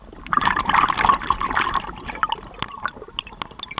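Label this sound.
scuba bubbles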